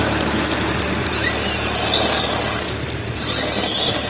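A tractor's diesel engine running steadily and slowly fading as it moves off, mixed with the hiss of an RC monster truck's tyres spraying gravel.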